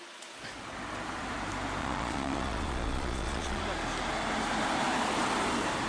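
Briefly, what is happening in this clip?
Sports car engines accelerating past.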